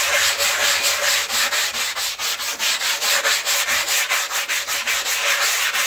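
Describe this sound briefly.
A sanding sponge is rubbed by hand over a plywood speaker cabinet in quick back-and-forth strokes, a steady abrasive scratching.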